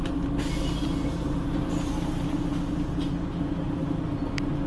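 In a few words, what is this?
bus engine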